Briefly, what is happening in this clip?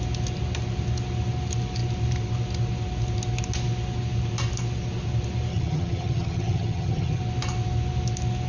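Metal hand tools clicking and clinking against metal parts now and then, over a steady hum.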